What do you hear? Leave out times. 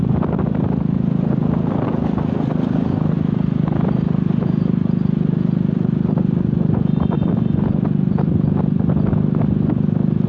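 Motorcycle engine running at a steady cruising speed: a constant low hum with a rushing noise of wind and road over it.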